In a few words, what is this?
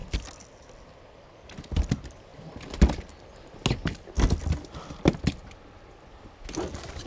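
kayak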